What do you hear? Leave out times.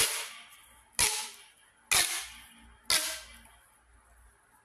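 A blue straw pop tube fidget toy being stretched and squeezed.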